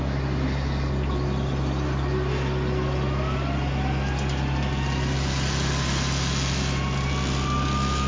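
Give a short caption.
John Deere 60G excavator running steadily with a Baumalight brush mulcher head working.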